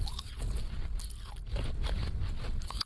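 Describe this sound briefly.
Close-miked chewing of dry Chinese loess clay: dense, irregular gritty crunching and crackling right at a lavalier microphone held to the lips.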